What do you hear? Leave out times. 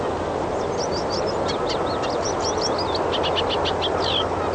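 A chorus of birds: many short chirps and quick trills over a steady, dense background.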